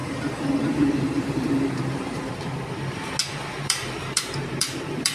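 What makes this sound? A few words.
hammer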